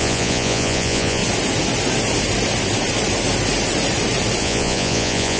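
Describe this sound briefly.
Steady rush of fast-flowing water in a stone-lined drainage channel.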